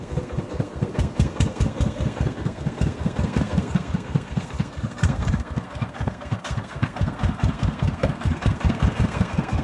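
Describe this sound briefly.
Single-cylinder diesel engine of a loaded công nông farm truck chugging with a fast, even thudding beat as it drives on a dirt track.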